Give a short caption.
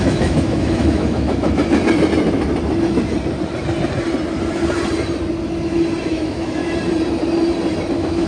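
Freight train cars rolling past close by: a loud, steady rumble of steel wheels on the rails with clickety-clack over the rail joints and a steady droning tone underneath.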